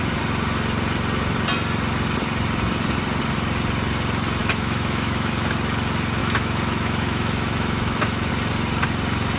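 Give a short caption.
A small engine running steadily at one constant speed throughout.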